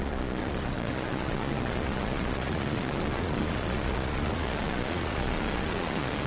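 Race car travelling at speed, heard from a camera mounted on its outside: a loud, steady rush of wind over the microphone with a low engine drone underneath.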